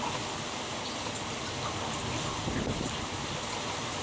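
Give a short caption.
Steady heavy rain falling during a thunderstorm, a dense patter of drops.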